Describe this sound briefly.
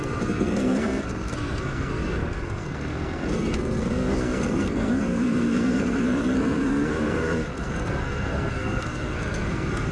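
Dirt bike engine being ridden off-road, running without a break while the revs climb and fall again and again with the throttle.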